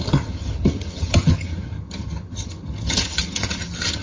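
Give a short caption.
Cardboard bakery boxes and their paper liners being handled and opened.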